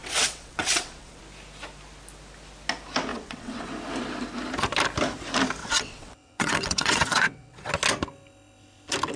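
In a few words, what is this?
VCR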